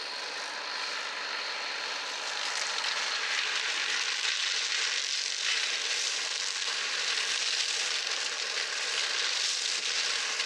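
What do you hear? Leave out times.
John Deere 3050 tractor working a reach-arm flail hedge cutter through a hedge: a steady engine drone under load with the dense, crackling hiss of the spinning flail head chopping brush.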